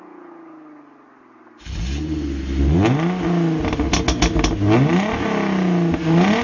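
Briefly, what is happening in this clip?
Hyundai Genesis Coupe 3.8 V6 with a custom true dual exhaust accelerating hard away, climbing in pitch through three upshifts before fading into the distance.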